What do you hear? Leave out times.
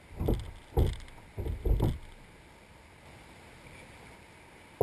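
Knocks and rattles from gear being handled on a plastic fishing kayak, heard through a camera mounted on its hull.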